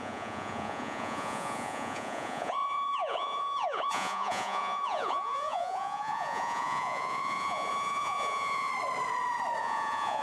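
Fire truck engine and road noise for about three seconds, then sirens. A fast-cycling yelp repeats rapidly, joined about halfway through by a second siren that rises to a long wail and then slowly falls.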